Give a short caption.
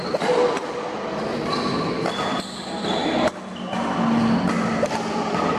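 Doubles badminton rally.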